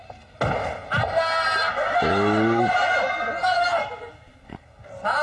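A knock as a large mallet strikes a stack of big cylindrical blocks about half a second in, with a lighter knock just after. Several excited high-pitched voices shout over it for a few seconds, with a man's short shout among them and more shouting near the end.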